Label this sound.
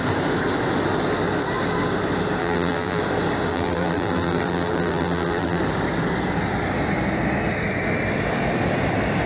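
train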